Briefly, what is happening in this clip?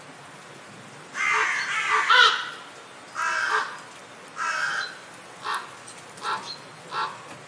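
Eurasian jay giving a string of harsh, crow-like calls, about a dozen at irregular intervals, some short and some drawn out.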